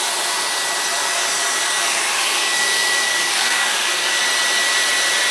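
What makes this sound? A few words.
hair dryer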